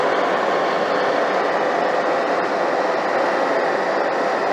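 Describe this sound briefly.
Steady road and tyre noise inside a car cruising at highway speed.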